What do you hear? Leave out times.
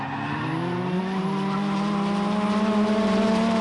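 Mazda RX-7 FC's rotary engine revving hard while drifting, its pitch wavering up and down with the throttle, over tyre squeal and skidding. The sound is several separate runs, cutting off suddenly a few times.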